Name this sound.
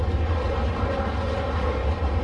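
roller coaster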